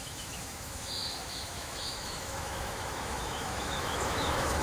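Outdoor garden ambience: a few short, high chirps about a second in, over a steady low rumbling noise that grows louder near the end.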